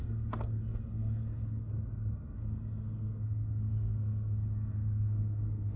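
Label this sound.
boat motor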